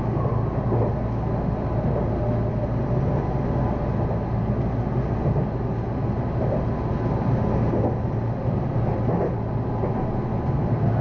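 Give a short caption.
Meitetsu electric train running along the line, heard from inside the car: a steady rumble of wheels on rail, with a faint, steady, thin whine above it.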